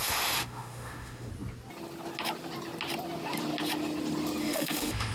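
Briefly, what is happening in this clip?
Chef's knife slicing a peeled hard-boiled egg on a wooden cutting board.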